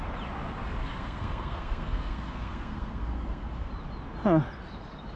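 Open-air roadside ambience: a steady low rumble under a soft hiss, with faint bird chirps. About four seconds in, a short, loud call drops steeply in pitch.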